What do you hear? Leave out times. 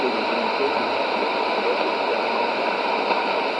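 Sony ICF-2001D shortwave receiver tuned to 6160 kHz AM, its speaker giving a steady hiss of static and band noise with no clear programme audible.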